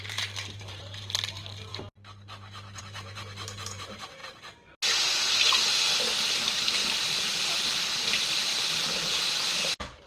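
Kitchen tap running in a steady stream for about five seconds in the middle, splashing over a metal grater into a pot. Before it come light crackling handling sounds of garlic being peeled, and near the end a plastic bag rustles.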